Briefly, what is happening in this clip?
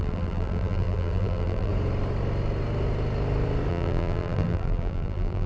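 Harley-Davidson V-twin engine running steadily at riding speed, with wind noise over it.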